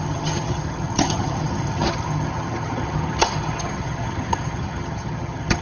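Baseball smacking into leather gloves during bullpen pitching: two loud, sharp pops about two seconds apart, then a softer one near the end.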